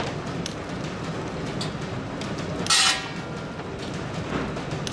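Belt-driven saw-blade sharpening machine running, its mechanism clattering steadily, with one short loud grinding hiss about three seconds in as the grinding wheel meets a tooth of the circular saw blade.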